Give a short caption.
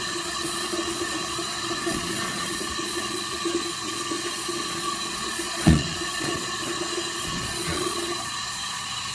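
Bathroom sink tap running steadily while a face is rinsed under it.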